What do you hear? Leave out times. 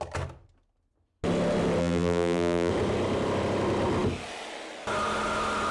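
Corded reciprocating saw cutting through old plywood in a boat's cabin. A few clatters come first.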